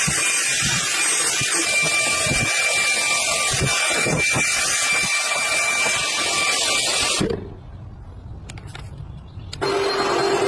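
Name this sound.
vacuum cleaner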